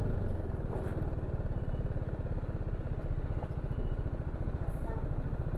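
TVS Apache RR 310's single-cylinder engine idling as the motorcycle coasts slowly to a stop. It settles about half a second in from a light, steady throttle into an even, rapid idle thump.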